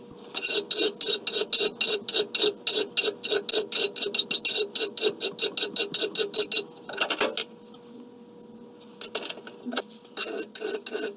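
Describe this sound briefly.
Flat hand file stroking across a steel locknut clamped in a bench vise, filing its square end.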